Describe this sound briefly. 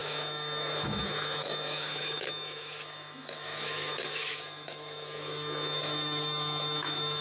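Little Henry toy vacuum cleaner's small battery-powered motor running with a steady hum, the weak-suction motor of a C-battery toy. Short plastic clicks and knocks come as the toy is handled.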